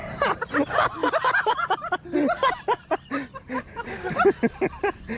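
Men's voices laughing and exclaiming in short, rapid bursts, with no clear words.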